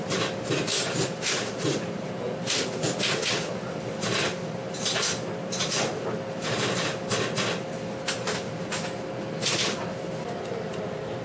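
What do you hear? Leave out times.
A small long-haired Chihuahua sniffing right at the microphone: quick short sniffs in irregular runs, clicking like a typewriter.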